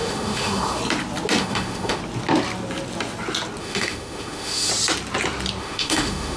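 Spoons and forks clinking and scraping against ceramic plates as people eat: several separate sharp clinks a second or so apart, with a brief scrape about four and a half seconds in.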